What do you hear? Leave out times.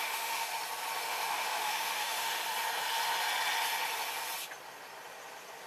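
Belt grinder running with a steady hum while steel is pressed against the coarse belt in about four grinding passes.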